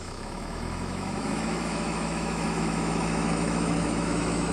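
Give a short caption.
JCB backhoe loader's diesel engine running under load as it works its front bucket in loose earth.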